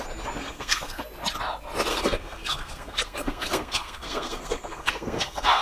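Close-miked eating sounds: wet chewing and slurping of noodles in broth, with many irregular small clicks and smacks of the mouth.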